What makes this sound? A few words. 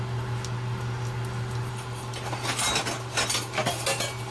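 cooking utensil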